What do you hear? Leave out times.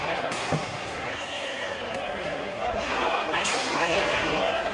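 Busy indoor badminton hall: people talking and calling across the courts, with repeated sharp racket strikes on shuttlecocks echoing in the large hall.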